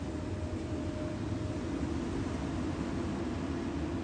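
Hydraulic excavator's diesel engine running steadily at close range.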